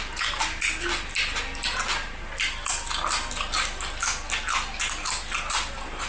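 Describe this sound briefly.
Close-miked mukbang chewing: a person chewing a mouthful of squid and rice, with many short smacking clicks from the mouth over a steady low hum.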